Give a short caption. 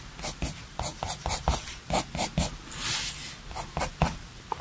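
Faber-Castell Polychromos coloured pencil hatching on paper.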